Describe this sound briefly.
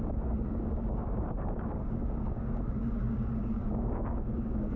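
Steady rumble of wind and rolling noise on the microphone of a moving bicycle, with a steady low hum.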